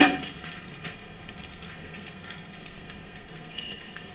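Garlic cloves and asafoetida frying gently in a little hot ghee in a cast iron kadai over a gas burner: a steady soft hiss. A brief vocal sound just after the start is the loudest thing.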